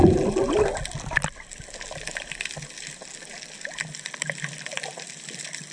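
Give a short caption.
Underwater sound through a GoPro housing: a steady watery hiss broken by several gurgling bursts of bubbles.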